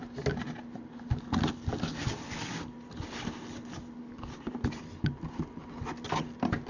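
Cardboard box being opened by gloved hands: flaps rubbing and scraping, with scattered taps and clicks and a longer stretch of scraping about a second in.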